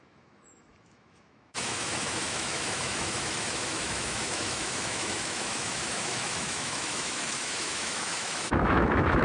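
Small waterfall pouring down over rock boulders: a steady rush of falling water that starts suddenly about one and a half seconds in and cuts off about eight and a half seconds in. Near silence comes before it, and loud wind buffeting the microphone follows it.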